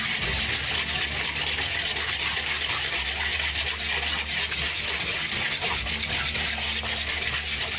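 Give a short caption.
Wire whisk stirring sugar and water in a stainless steel bowl without a break: a steady fast scraping rattle of the wires against the metal while the sugar dissolves. A low steady hum sits underneath.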